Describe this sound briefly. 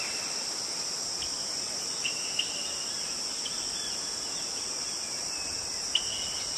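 Steady high-pitched drone of an insect chorus.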